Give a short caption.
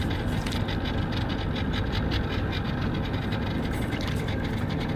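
Boat's outboard motor running steadily at low speed, with an even hum and fine rapid ticking.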